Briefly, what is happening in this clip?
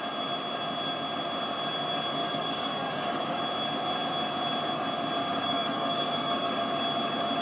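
A two-section 2M62 diesel locomotive, with two-stroke 14D40 diesel engines, draws a passenger train slowly past with its engines running and a steady high whine.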